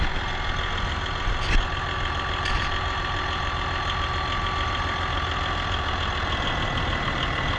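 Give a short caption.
Detroit Diesel Series 60 12.7-litre turbocharged inline-six diesel idling steadily.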